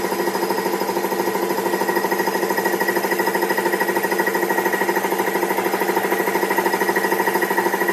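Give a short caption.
Kobalt two-stage 175 psi air compressor running continuously on its break-in run, the electric motor and pump giving a loud, steady, rapidly pulsing hum.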